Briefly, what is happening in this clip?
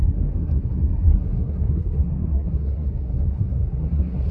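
A moving express bus heard from inside the cabin: a steady low rumble of engine and road.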